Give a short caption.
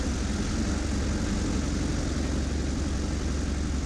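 Cessna 140A's small four-cylinder air-cooled engine and propeller running steadily at low power while the plane rolls out and taxis on grass.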